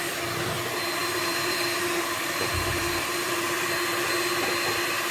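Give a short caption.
Electric stand mixer running steadily.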